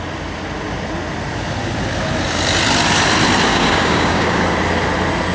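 Street traffic noise: a steady low hum under the sound of a vehicle passing, which swells to a peak about two and a half seconds in and then eases off.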